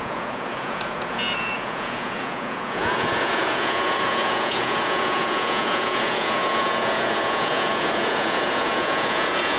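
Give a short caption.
Robot vacuum cleaner switched on at its control panel, with a few short beeps.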